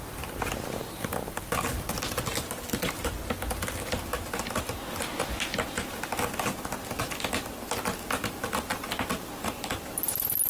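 A cat scratching a corrugated cardboard scratcher with its claws, making a run of quick irregular rasping clicks. Near the end there is a brief, louder high-pitched hiss.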